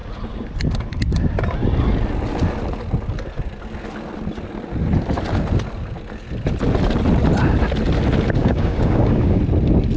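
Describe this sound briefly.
Riding sounds of a Specialized Turbo Levo SL electric mountain bike descending a rough dirt trail: wind rushing over the microphone, tyres rolling over dirt and leaves, and frequent clicks and knocks as the bike rattles over bumps.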